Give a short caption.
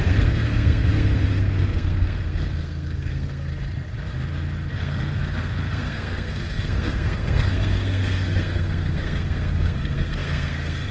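Motorcycle engine running at road speed under the rider, with wind rush over the bike. The engine note holds steady.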